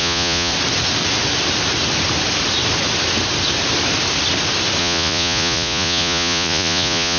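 Steady rain falling on grapevine leaves, an even hiss with a few faint drop ticks.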